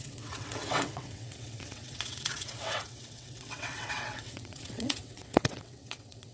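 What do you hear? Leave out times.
A flour tortilla pizza frying in butter in a nonstick pan, with a steady sizzle as the cheese melts. Scattered clicks and scrapes of a metal fork against the pan.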